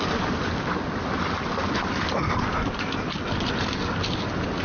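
Steady rush of river water mixed with wind on the microphone, with scattered small clicks and crunches on rocky gravel.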